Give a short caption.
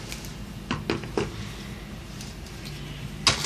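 Plastic Play-Doh toy tools and parts being handled on a table: scattered light knocks and clicks.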